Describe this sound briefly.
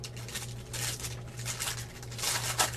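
Foil trading-card pack wrappers crinkling and rustling as they are handled.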